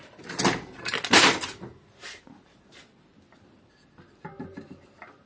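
Tools clattering and knocking on a workbench as one is picked up, loudest in the first two seconds. A few light ringing metal clinks follow later.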